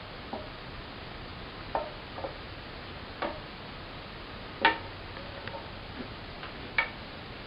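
A butter knife tapping and scraping in a metal skillet while butter is spread over the pan: a few faint, irregular clicks, the sharpest a little over four and a half seconds in.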